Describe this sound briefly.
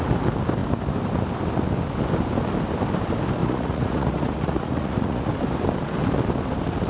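Steady wind rush buffeting the microphone of a BMW R 1200 GS Adventure motorcycle ridden at about 105–125 km/h. The boxer-twin engine's drone is faint beneath the wind.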